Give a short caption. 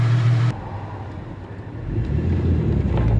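1996 Ford Mustang 3.8-litre V6 idling steadily through its original single 2-inch exhaust after starting up. After a short break it starts again and idles, louder, through a new true dual 2.5-inch Flowmaster Force II cat-back.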